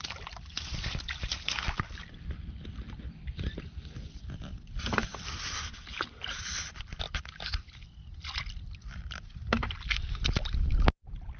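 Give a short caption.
Wet grass rustling and muddy water sloshing and splashing in irregular bursts as hands tear at grass clumps and bare feet wade through shallow mud.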